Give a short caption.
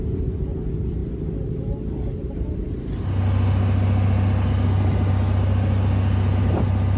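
Wind and light surf on a beach.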